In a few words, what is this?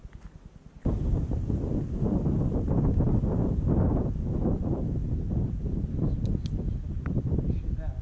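wind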